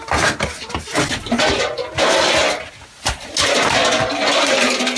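Hens clucking in the coop amid a string of short knocks and clatters from a metal basin being handled, with a louder noisy stretch about two seconds in and sharp knocks near the end.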